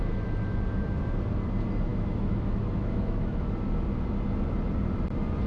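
Steady engine and road noise inside a moving transit bus, with a strong low hum.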